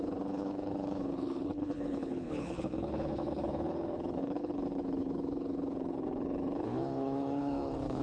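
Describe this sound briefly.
Off-road vehicle engine heard up close from the rider's own machine, running hard across sand dunes.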